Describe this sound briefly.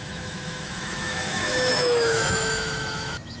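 Dynam B-26 Marauder RC warbird's twin electric motors and propellers whining as it makes two fast passes.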